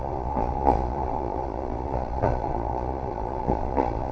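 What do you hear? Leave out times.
Train running steadily along jointed track.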